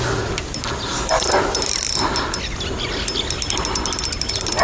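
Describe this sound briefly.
Spinning reel clicking while a hooked carp is being played: a few single clicks.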